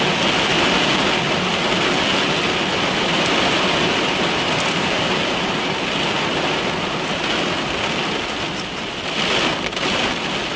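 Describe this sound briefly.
Heavy rain falling on a car's windshield and roof, heard from inside the parked car.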